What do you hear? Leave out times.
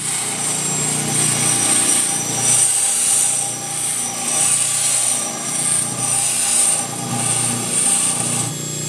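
An electric grinding tool's motor running steadily.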